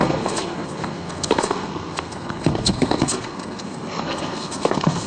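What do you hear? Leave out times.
Tennis rally on a hard court.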